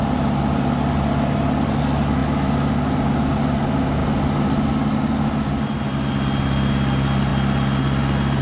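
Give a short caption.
An old farm tractor's diesel engine running at a steady speed as the tractor is driven, heard from the driver's seat.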